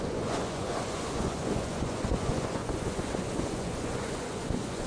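Wind buffeting the microphone, a steady rumbling hiss, with a couple of brief knocks about two and four and a half seconds in.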